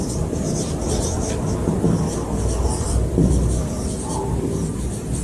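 Marker pen writing on a whiteboard: faint, short scratching strokes coming in irregular bursts as a line of handwriting is written out.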